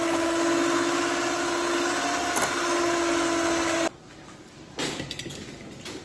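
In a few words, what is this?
hand mixer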